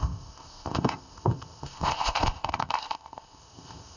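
Irregular knocks, bumps and clatters against the deck of an aluminum jon boat as fishing gear and the camera are handled, loudest a little after two seconds.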